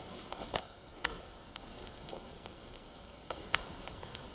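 Hands stretching rubber bands around a GoPro on a plastic drone hull: scattered light clicks and snaps, several in the first second and a half and a couple more near the end.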